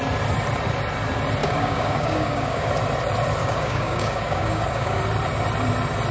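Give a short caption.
Radio-controlled Cat 336D model excavator working, a steady mechanical hum with short tones that come and go as the boom and bucket move.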